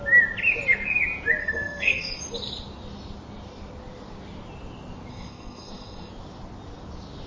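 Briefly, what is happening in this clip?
Small songbird singing.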